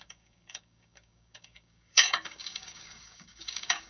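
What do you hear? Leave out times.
Metal hand tools clinking and clattering as they are handled and set down.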